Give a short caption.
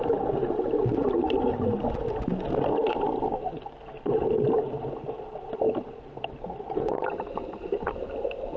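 Muffled underwater sound heard through a camera's housing: water churning and gurgling with air bubbles as a snorkeler dives, in surges, with scattered clicks and knocks.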